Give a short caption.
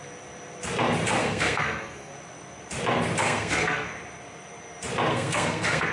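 Sandorè New Magic encrusting and extruding machine with its automatic panning and pressing unit running, forming maamoul cookies.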